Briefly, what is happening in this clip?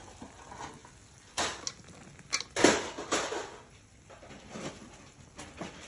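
Irregular clicks, knocks and light clatter of dishes being handled.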